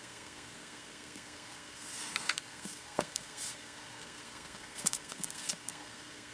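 A wooden ruler and pencil handled on paper: a few short rustles and light taps as the ruler is shifted and set down, in two clusters a few seconds apart, over a faint steady hum.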